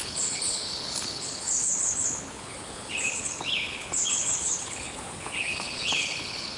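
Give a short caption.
Several songbirds singing at once.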